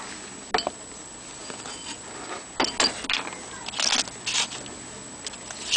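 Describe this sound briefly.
Antique Willcox & Gibbs sewing-machine hand crank being handled and turned: scattered metal clicks, knocks and short rattles.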